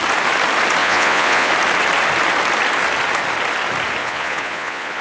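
Crowd applauding, many hands clapping in an even patter that slowly tapers off near the end.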